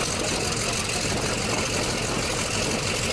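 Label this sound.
aircraft engine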